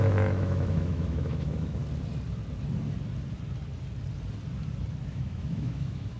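A car engine's low, steady note fades over the first second or so, leaving a low engine rumble that slowly dies down.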